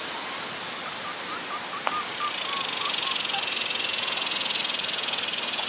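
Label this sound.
hiss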